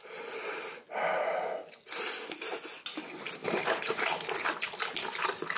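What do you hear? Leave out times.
Ramen noodles being slurped from a bowl of spicy broth, with wet chewing and smacking in between.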